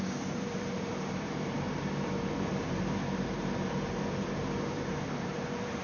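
Twin-head CO2 laser engraving machine and its CW-5200 industrial water chiller running: a steady whirring hum of fans and pumps with a faint constant tone.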